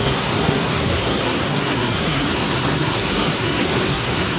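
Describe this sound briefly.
Ihwa home rice milling machine running steadily while hulling and polishing rice, a steady low hum under a broad rushing noise.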